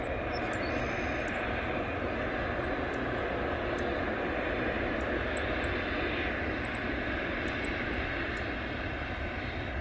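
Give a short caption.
Boeing 777-300ER's GE90-115B turbofan engines running as the airliner taxis onto the runway.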